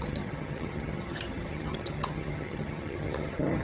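Needle-nose pliers clicking against a thin glued-on metal plate as it is pried and ripped off a plastic case: a few sharp isolated clicks, then near the end a brief sound sliding down in pitch.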